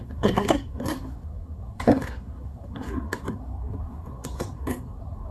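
Pocket screwdriver slicing the foil seal in the neck of a plastic motor-oil jug, cutting it only partway, then the jug being handled: a few faint, scattered scratchy clicks and scrapes.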